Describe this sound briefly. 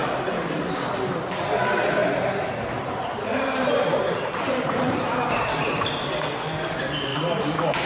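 Table tennis rally: a celluloid-type ping-pong ball clicking sharply off paddles and the table at irregular intervals, with people's voices in the background.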